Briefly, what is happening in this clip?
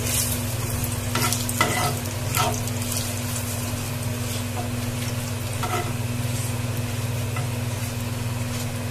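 Whole spices, dried red chillies and bay leaves, sizzling in hot oil in a nonstick frying pan while a spatula stirs and scrapes them.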